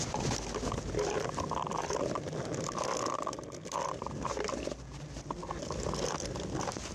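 Hard plastic wheels of a child's pedal tricycle rolling over concrete and asphalt, a steady rattling grind with short squeaks and knocks over the pavement joints.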